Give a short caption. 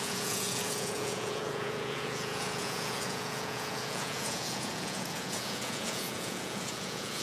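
KM Crackjet II hot-air lance running: its small engine and propane burner drive a steady rushing blast of hot air into an asphalt crack to clean and dry it before sealing.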